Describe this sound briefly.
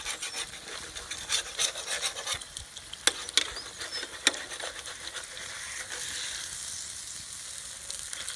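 Food frying in a steel pan over an open wood fire.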